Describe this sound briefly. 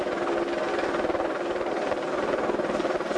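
Helicopter hovering close overhead, its rotor and engine making a steady, loud drone that holds unchanged throughout.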